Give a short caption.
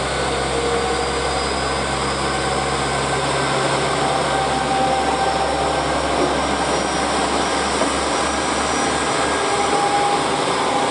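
KiHa 47 diesel railcar train moving off and running past, its diesel engine droning low under steady wheel-and-rail running noise with thin wavering squealing tones.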